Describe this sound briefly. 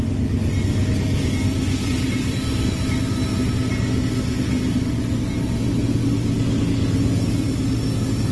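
CSX freight train's diesel locomotives approaching with a steady low rumble, the lead locomotive sounding its multi-note air horn.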